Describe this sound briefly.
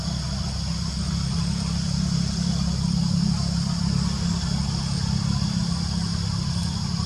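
Steady, high-pitched chorus of insects droning in the forest canopy.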